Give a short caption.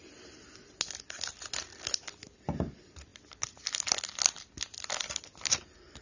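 Foil wrapper of an O-Pee-Chee hockey card pack being torn open and crinkled in several crackly bursts.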